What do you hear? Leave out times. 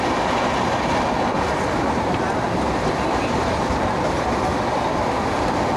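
LHB passenger coach running at speed, heard from an open window.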